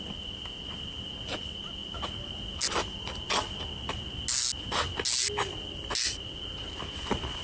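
Crickets trilling steadily at one high pitch through a night scene, broken by a run of short, loud hissing bursts from about two and a half to six seconds in.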